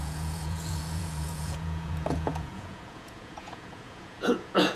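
Wood lathe motor humming with a pulsing beat while sandpaper on a block rubs the spinning wooden ring with a hiss. The sanding stops after about two seconds and the lathe switches off a second later. Two brief sharp noises follow near the end.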